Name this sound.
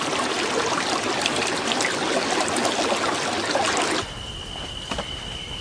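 water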